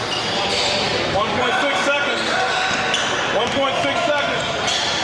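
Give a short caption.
Gym sounds during a basketball game: voices of players and spectators talking, a basketball bouncing, and short high squeaks of sneakers on the hardwood court.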